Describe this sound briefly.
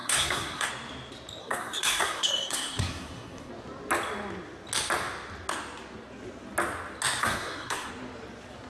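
Table tennis ball striking rackets and the table.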